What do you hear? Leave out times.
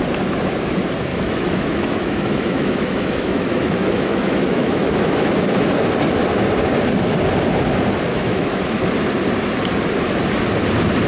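Steady rush of sea surf breaking on rocks.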